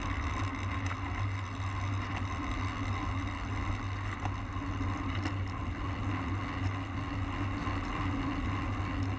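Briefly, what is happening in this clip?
Wind rushing over the microphone of a camera carried on a road racing bike at race speed: a loud, steady rush with a constant hum underneath.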